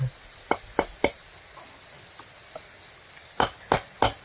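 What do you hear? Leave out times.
Chopping with a blade.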